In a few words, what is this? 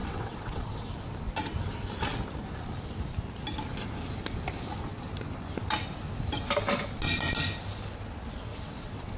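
spoon stirring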